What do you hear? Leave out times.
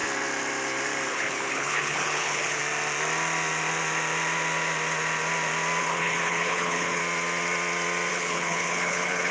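Radio-controlled model helicopter's O.S. engine running, with the rotor spinning up.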